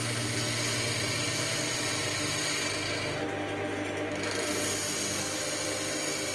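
Woodturning tool cutting spalted beech on a spinning lathe, a steady hissing scrape of the cut over the low hum of the lathe's motor. The cutting noise breaks off briefly about three and a half seconds in as the tool eases off, then resumes.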